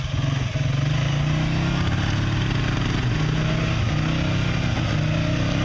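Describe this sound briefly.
Yamaha Grizzly ATV engine running under load as its tyres spin and throw mud in a deep rut.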